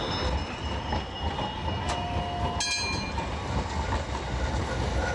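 Articulated city tram rolling slowly past at close range on street track, a steady low rumble from its wheels and running gear on the rails. Faint thin wheel squeal runs under it, and a short metallic clang comes about two and a half seconds in.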